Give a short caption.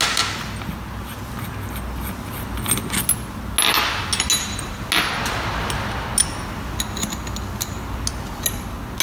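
Metal clinks and clanks of an open-end wrench and the steel nosepiece and mandrel of a rivet nut gun being handled and set down on a table.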